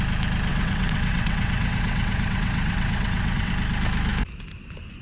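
An engine idling steadily, which cuts off abruptly about four seconds in, leaving faint crackling.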